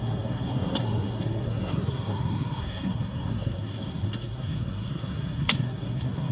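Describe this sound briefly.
Steady low background rumble, with a few sharp clicks scattered through it.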